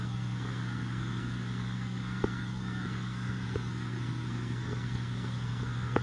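Shop air compressor running with a steady low hum, with a few faint clicks over it.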